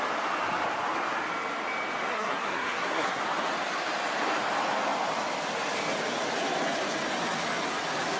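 Tosaden 600-series tram, car 612, running in along the street track, its steady rolling noise mixed with city traffic.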